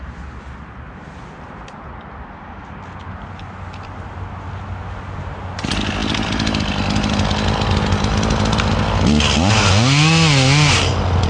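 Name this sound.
chainsaw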